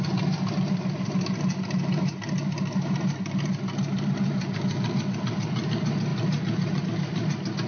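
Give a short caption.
Hoss Fly bar stool's V8 engine idling steadily through open zoomie headers.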